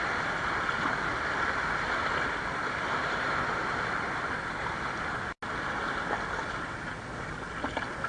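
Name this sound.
waves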